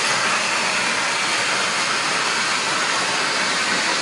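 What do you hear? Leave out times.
Model railway train running on the layout: a steady electric motor hum and wheels rolling on track as a rake of tank wagons passes.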